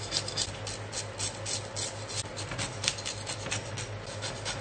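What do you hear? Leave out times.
A knife scraping the scales off a whole European sea bass.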